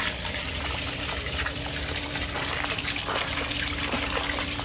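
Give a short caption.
Steady trickle of water falling into a koi pond.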